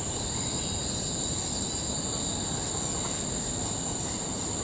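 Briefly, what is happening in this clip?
Steady high-pitched drone of an insect chorus.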